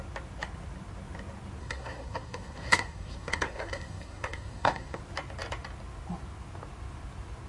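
Scattered small clicks and taps as an eyeglass lens is handled and fitted into a small plastic demonstration stand, the sharpest about two and a half and four and a half seconds in, over a low steady hum.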